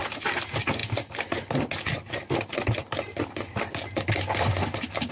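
Thick chocolate cake batter being stirred fast by hand in a plastic bowl: a quick, irregular run of wet clicks and taps as the utensil churns the batter and knocks the bowl's sides.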